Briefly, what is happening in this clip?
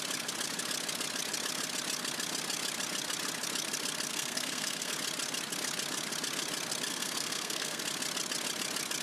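Original WWII Sakae 31 fourteen-cylinder radial engine of an A6M5 Zero fighter, running steadily on the ground with its propeller turning.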